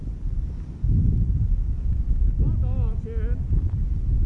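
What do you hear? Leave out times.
Wind noise rushing over the microphone of a GoPro carried down a ski run.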